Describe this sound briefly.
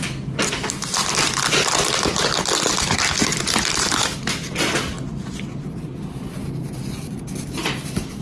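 Baseball cards being handled and flipped through by hand, with soft rustling and light clicks.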